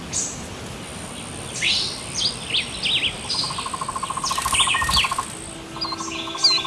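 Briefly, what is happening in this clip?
Natural ambience of assorted birds chirping and calling.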